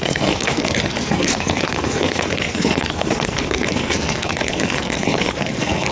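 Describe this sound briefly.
Steady rain: a dense, irregular patter of raindrops.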